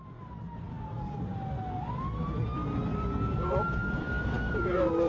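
Police car siren wailing, a slow up-and-down tone: it falls, swings back up about two seconds in, and starts falling again near the end. Under it, engine and road noise grow steadily louder as the cruiser speeds up in pursuit.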